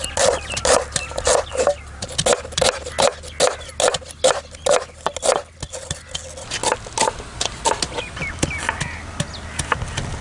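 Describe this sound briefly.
A knife slicing onion on a wooden chopping board, with a wooden pestle pounding garlic and ginger into paste in a clay mortar.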